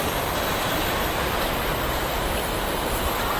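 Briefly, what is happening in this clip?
River water rushing over rocks: a steady, even rush of flowing water.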